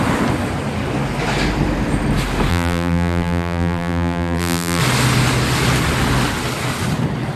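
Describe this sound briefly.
Wind buffeting the microphone, with the car cover's fabric rustling as it is pulled and tucked by hand, over a steady low hum.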